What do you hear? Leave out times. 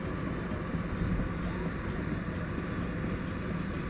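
Steady engine and road noise heard from inside a moving vehicle's cabin, a continuous low rumble and hum.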